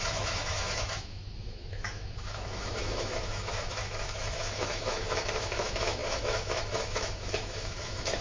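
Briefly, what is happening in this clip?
Omega shaving brush swirled on shaving soap: a faint, scratchy rubbing of bristles loading the brush to build lather.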